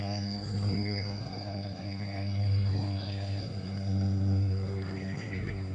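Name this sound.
insect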